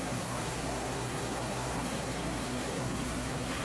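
Doosan DBC-130L-II CNC horizontal boring mill running, a steady low hum under an even whirring hiss with no change in pitch or level.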